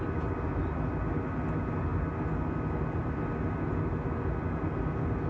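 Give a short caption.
Steady jet engine and airflow noise inside the cabin of an Airbus A320 in flight, heard from a seat over the wing: an even rush with a few faint steady tones on top.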